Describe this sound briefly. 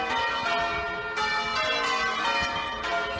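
Outdoor birdsong chirping faintly.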